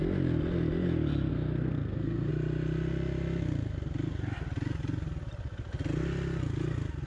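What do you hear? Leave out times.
Dirt bike engine running on a dirt track, its pitch rising and falling as the throttle is opened and closed.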